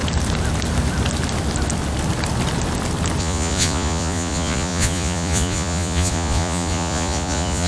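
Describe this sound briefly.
Light rain or dripping water: a steady hiss with scattered single ticks of drops landing, over a low rumble.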